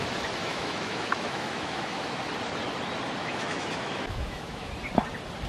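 Steady outdoor background hiss with two brief faint chirps or clicks, one near the start and one toward the end. The background drops and changes character a little past four seconds in.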